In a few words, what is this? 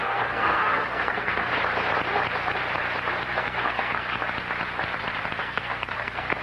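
crowd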